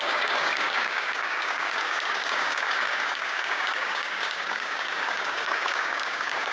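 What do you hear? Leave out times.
Audience applauding, with sharp, loud claps from one person close by standing out over the steady clapping of the rest.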